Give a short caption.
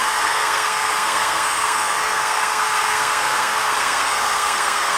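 Electric drill motor on a CNC tube cutter's drill head running steadily at full speed while its twist bit is fed slowly down into steel tube.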